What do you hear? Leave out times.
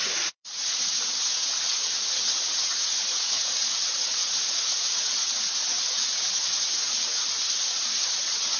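Small waterfall splashing over rocks into a pool.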